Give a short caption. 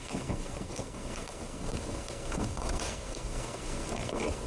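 Handling noise as a current clamp's coiled cable is moved and its plug is pushed into the scan tool's auxiliary port: scattered light clicks, knocks and rubbing of cable and plastic.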